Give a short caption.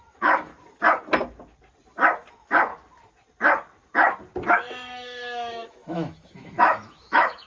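Sheep bleating.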